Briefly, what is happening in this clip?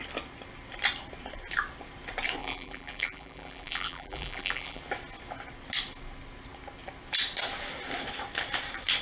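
Close-miked eating sounds of a person chewing fried chicken wings, with wet lip smacks and scattered sharp mouth clicks.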